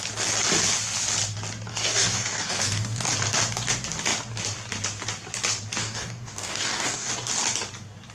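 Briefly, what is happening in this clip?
Plastic courier mailer bag crinkling and rustling in irregular stretches as it is handled and turned over, over a faint steady low hum.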